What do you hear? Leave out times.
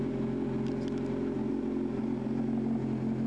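2006 Honda CBR1000RR's inline-four engine idling steadily while warming up. It is blipped with quick throttle revs that rise and fall.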